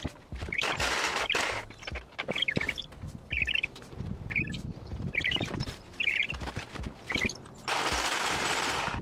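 Cordless reciprocating saw cutting through a steel exhaust pipe under a car, run in several short, choppy bursts and then one longer harsh cut lasting about a second and a half near the end.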